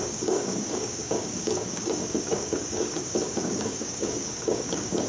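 Screwdriver starting the small screw of a Beaumont 1871/88 rifle's two-piece bolt handle, with faint, irregular light clicks and scrapes of metal on metal, several a second. A steady high trill sits behind it.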